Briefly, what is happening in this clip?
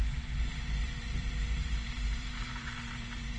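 Concrete pump truck's diesel engine running steadily.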